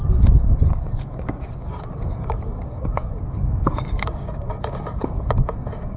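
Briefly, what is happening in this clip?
Tennis balls being struck with a racket and bouncing on an outdoor hard court: a scattering of sharp pops and knocks at irregular intervals.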